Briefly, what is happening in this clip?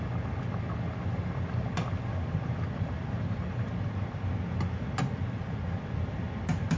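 Stew simmering in a stainless steel pot with a steady low bubbling hiss, as a spoon is stirred through it and knocks against the pot.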